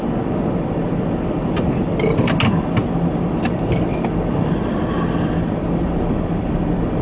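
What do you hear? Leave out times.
Steady low hum and rumble of a car heard from inside its cabin as it idles and creeps forward in a queue.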